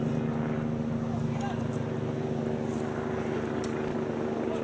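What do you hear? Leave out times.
A steady, low engine drone holding one pitch, with several short, high calls over it.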